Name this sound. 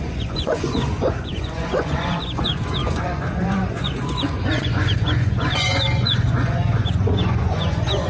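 hen and ducklings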